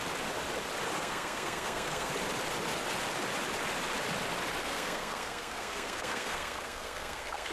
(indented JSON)
{
  "title": "Bd Stephanopoli de Comene, Ajaccio, France - Ajaccio, France Beach 02",
  "date": "2022-07-27 20:30:00",
  "description": "wave sound\nCaptation : ZOOM H6",
  "latitude": "41.91",
  "longitude": "8.72",
  "timezone": "Europe/Paris"
}